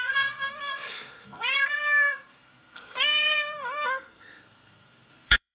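A domestic cat meowing loudly in three long, drawn-out calls while its head is being handled. A sharp click comes near the end.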